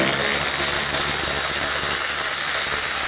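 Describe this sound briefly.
Cordless electric ratchet spinning a 7mm socket to back out the inner fender liner screws.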